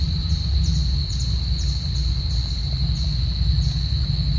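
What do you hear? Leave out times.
Insects calling.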